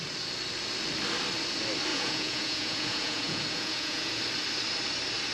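Vacuum oil extractor sucking engine oil and air up a thin tube from the oil filter housing, a steady hiss.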